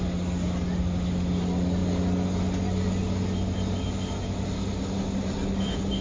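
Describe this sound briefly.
Vehicle engine running with a steady, unchanging drone, heard from on board while moving.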